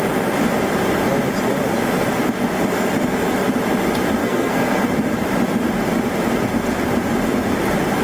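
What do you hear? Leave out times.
Steady cabin noise inside an Eclipse 500 very light jet as it taxis, its twin Pratt & Whitney PW610F turbofans at idle: an even, unbroken rumble.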